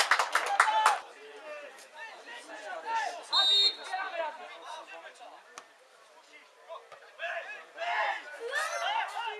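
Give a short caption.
Scattered shouts and chatter of footballers and spectators around the pitch, mostly distant and unclear.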